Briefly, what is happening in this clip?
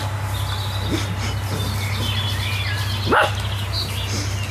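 Zwartbles sheep bleating.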